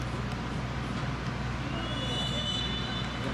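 Football match ambience from the stadium: a steady wash of crowd and player voices over a low hum. About halfway in a high, steady whistle-like tone comes in and holds.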